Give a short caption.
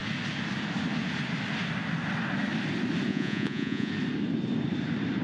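Aircraft engines passing close by.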